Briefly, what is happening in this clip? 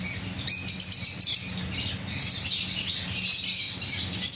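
A crowd of budgerigars chattering and squawking in many quick overlapping calls, with a steady low hum underneath.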